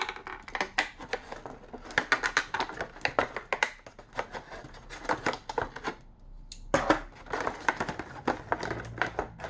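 Stiff clear-plastic blister packaging being pried and pulled open, giving dense, irregular crackling and clicking, with a short pause about six and a half seconds in.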